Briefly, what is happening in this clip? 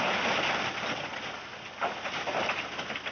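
Steam hissing from an Austerity 0-6-0 saddle tank locomotive, a steady hiss that starts suddenly.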